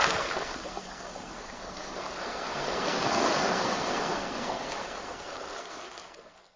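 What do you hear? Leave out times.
Sea lapping on shingle at the foot of a launch ramp.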